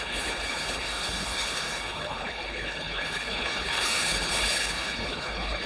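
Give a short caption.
Passenger coaches of an LNER InterCity 225 train rolling past, a steady rumble of wheels on rail.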